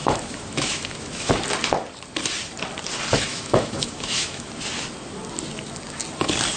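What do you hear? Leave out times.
A hand kneading wheat flour and water into poori dough in a stainless steel bowl: a soft rustle and squish of the crumbly dough, broken by irregular sharp knocks against the steel bowl.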